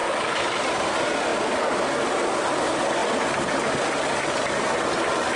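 Two twin-engine helicopters, an AgustaWestland AW169 and an AW109 Trekker, flying past together: steady rotor and turbine noise holding at an even level.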